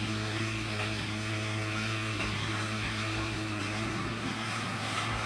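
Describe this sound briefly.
Valtra tractor's diesel engine running steadily under load, driving a New Holland BB9060 large square baler as it picks up hay. The engine pitch dips slightly now and then.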